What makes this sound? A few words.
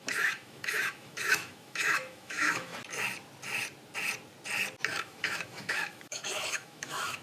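file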